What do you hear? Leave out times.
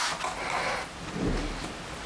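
Wooden dowel legs being fitted and screwed into the sockets of a display-table board: irregular clusters of small clicks and knocks.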